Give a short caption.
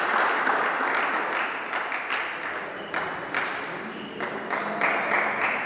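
Table tennis ball clicking off the bats and the table during play, some bounces ringing as short pings.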